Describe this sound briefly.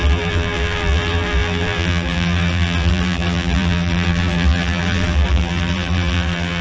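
2014 Honda CBR650F's inline-four engine running at a steady cruise under wind rush on a helmet-mounted camera.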